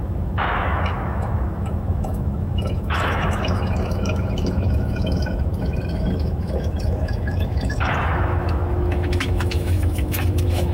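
Liquid poured from a plastic jug into a small bottle in three separate pours, each starting suddenly and trailing off, with a few small clicks and gurgles near the end, over a steady low rumble.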